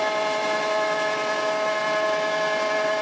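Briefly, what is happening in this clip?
A Hollander beater running, its motor and bladed roll churning jute and flax pulp around the tub: a loud, steady hum with a strong held tone over a rushing, slushy noise.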